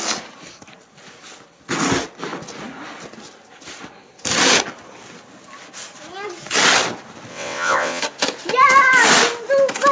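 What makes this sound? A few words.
snow shovel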